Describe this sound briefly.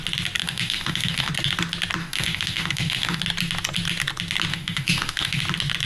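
Fast, continuous typing on a Singa Jaguar V2 mechanical keyboard (top-mounted aluminium plate with flex cuts, lubed and filmed SP-Star Meteor V3 switches, GMK keycaps): a dense stream of crisp key clacks.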